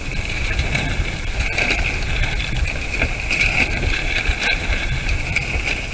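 Wind buffeting the microphone with a steady low rumble, over water sloshing around a small wooden sailing dinghy's hull, with a few light clicks and knocks from the boat.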